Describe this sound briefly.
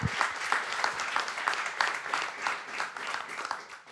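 An audience applauding.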